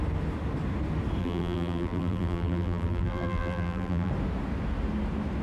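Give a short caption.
Steady low background rumble.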